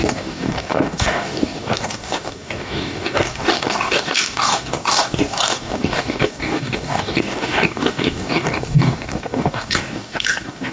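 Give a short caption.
Close-miked ASMR eating of a cheeseburger: biting, chewing and crunching, with many irregular sharp mouth clicks and smacks.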